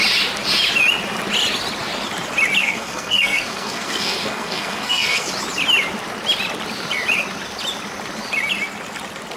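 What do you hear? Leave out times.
Birds chirping and calling over a steady background hiss.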